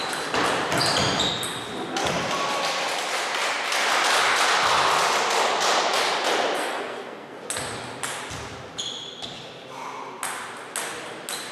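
Table tennis ball clicking off the bats and the blue table in a doubles rally, then a loud burst of noise around the middle as the point ends, with scattered ball taps again in the second half before the next serve.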